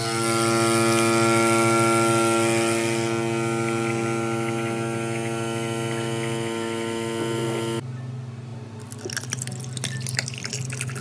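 Capsule coffee machine's pump humming steadily while it brews coffee, then stopping abruptly about seven and a half seconds in. After that, liquid is poured over ice in a glass, with crackling and clinking.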